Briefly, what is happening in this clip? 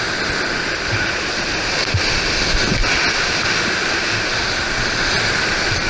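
Rushing whitewater of fast river rapids heard close up from a kayak, a steady hiss of churning water. A few sharp knocks and splashes break through it.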